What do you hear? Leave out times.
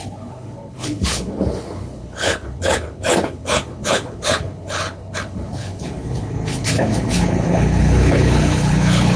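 Scissors cutting through cloth.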